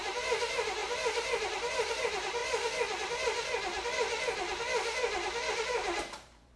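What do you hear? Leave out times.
The 1985 Oldsmobile Cutlass 442's V8 being cranked by its starter after 22 years of sitting, carburetor primed with fuel: a sharp solenoid click.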